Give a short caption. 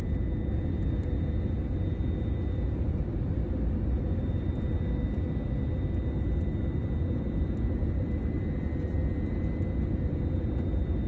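Airbus A321 cabin noise from a window seat on final approach: a steady low rush of airflow and jet-engine noise, with a faint steady whine above it.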